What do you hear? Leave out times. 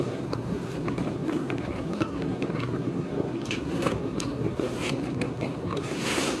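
Close-up chewing and mouth sounds of a man eating a flour-tortilla burrito fast: wet chewing, lip smacks and finger licking.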